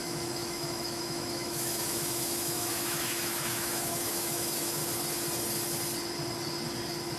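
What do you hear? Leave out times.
CNC lathe running, turning a metal workpiece under flood coolant, with a steady hum and one held tone.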